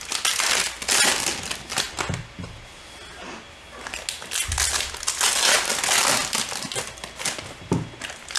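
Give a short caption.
Foil trading-card pack wrappers being torn open and crinkled in repeated bursts, one pack after another, with a few soft thumps as the cards are set down on a stack.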